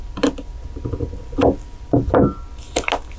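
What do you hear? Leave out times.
Thick 3.5 mm craft wire being measured and cut with a wire cutter: scattered clicks and taps of wire and tools being handled.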